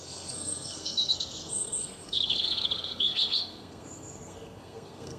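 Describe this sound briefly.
Wild songbirds chirping and singing: a steady run of short, high calls and trills.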